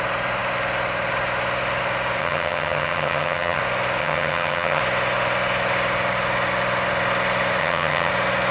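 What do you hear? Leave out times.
Tractor's diesel engine running steadily under load while pulling a seedbed cultivator, getting gradually louder as it approaches.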